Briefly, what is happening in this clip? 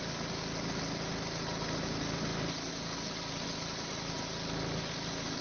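Engine-driven pressure washer running steadily under load, with the hiss of a spinning surface cleaner blasting water onto concrete.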